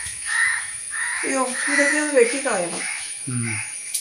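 Crow cawing several times outdoors, with a person speaking quietly in between.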